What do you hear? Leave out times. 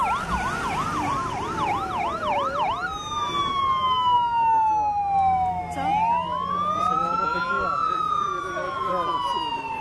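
Emergency vehicle sirens wailing, loud.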